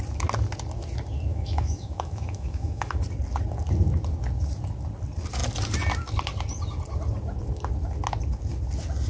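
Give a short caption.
Vervet monkeys chewing dry birdseed at close range, with frequent sharp cracks and crunches as the kernels break. Faint bird chirps in the background.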